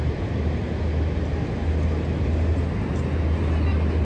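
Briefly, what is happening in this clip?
Steady low rumble with a hiss over it, unbroken and without distinct events.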